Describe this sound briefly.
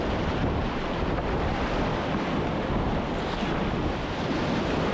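Whitewater rapids rushing loudly and steadily, with wind buffeting the microphone.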